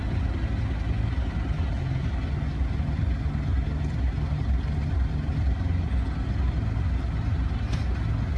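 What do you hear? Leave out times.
Car driving slowly, its engine and tyres on the road making a steady low rumble heard from inside the car.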